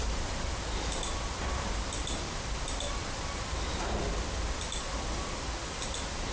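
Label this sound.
computer mouse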